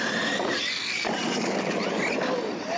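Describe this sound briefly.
Losi LMT electric R/C monster trucks racing off the line on a dirt track. Their brushless motors whine, rising and falling in pitch with the throttle, over the rush of tyres on loose dirt, with a few light knocks.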